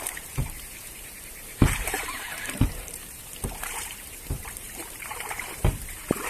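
Water lapping and sloshing, broken by about seven irregular soft knocks.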